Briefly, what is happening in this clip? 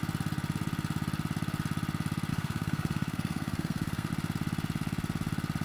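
Honda GP160 single-cylinder four-stroke engine of a portable water pump running steadily.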